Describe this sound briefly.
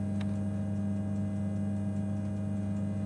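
Steady low electric hum with a higher overtone inside an electric train's cab, typical of the transformer and auxiliary equipment running.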